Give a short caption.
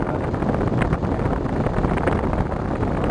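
Wind buffeting the microphone of a camera on the move: a steady, loud low rumble with no break.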